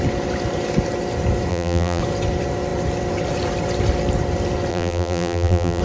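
A boat's motor running steadily as the boat cruises along the channel, with uneven low wind buffeting on the microphone.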